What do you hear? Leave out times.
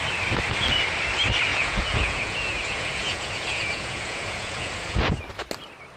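A creek running steadily.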